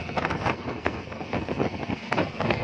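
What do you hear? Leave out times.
A vehicle running steadily at speed, heard through an open window, with air rushing past and buffeting the microphone and frequent small rattles and knocks.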